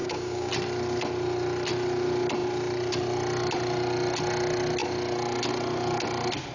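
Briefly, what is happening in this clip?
Electric motor running with a steady hum.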